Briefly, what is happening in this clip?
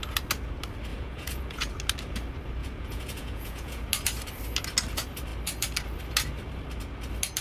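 Tekton click-type torque wrench ratcheting on cylinder head bolts being tightened to 33 foot-pounds.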